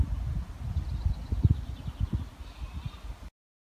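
Wind buffeting the microphone in uneven low gusts, with faint sheep bleating in the distance about a second in and again near the end. The sound cuts off suddenly about three and a half seconds in.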